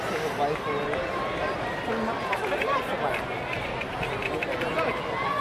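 Indistinct chatter of nearby spectators, several voices talking over one another without clear words.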